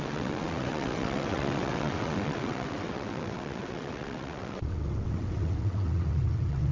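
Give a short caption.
Steady rushing of sea surf and wind.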